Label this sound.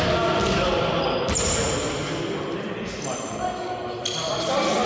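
basketball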